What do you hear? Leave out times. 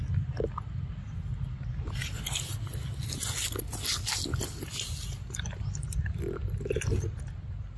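A macaque biting into and chewing ripe mango flesh.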